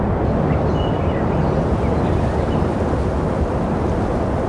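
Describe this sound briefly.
Steady outdoor ambience: a constant wind-like rush with a few faint, short bird chirps scattered through it.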